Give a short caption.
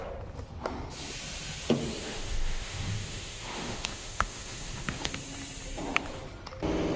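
Automatic transmission fluid poured from a plastic bottle through a funnel into a gearbox case, heard as a steady hiss of running liquid after a few handling clicks.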